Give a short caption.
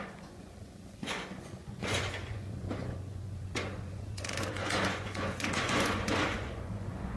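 A kitten playing at a broom inside a wire cage: a series of short rustles and rattles against the cage.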